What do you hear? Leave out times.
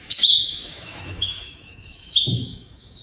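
A caged European goldfinch singing: short phrases of quick, high twittering notes broken by brief pauses.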